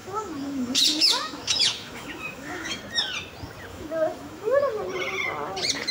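Ducklings peeping: sharp, high, falling peeps, single or in pairs, loudest a little after half a second in, that quicken into a rapid run near the end. A fainter, lower wavering sound runs underneath at times.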